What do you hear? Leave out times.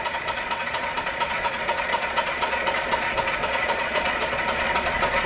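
Weeden No. 49 model steam engine running under steam: a rapid, even clattering beat over a steady tone, growing steadily louder. It is fed by a meths burner with only one good wick, just about making enough steam.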